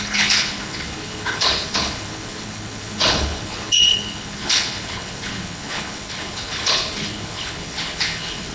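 Scattered small clicks and rustles of hands handling fittings and hoses at a bicycle frame's bottom bracket, about nine in all, with one brief high squeak about three and a half seconds in.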